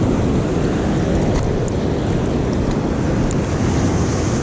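Surf washing and foaming over shoreline rocks, with wind buffeting the microphone: a steady, loud rushing noise.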